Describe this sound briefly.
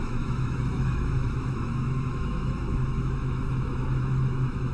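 Steady background hiss with a low, even hum; nothing else happens.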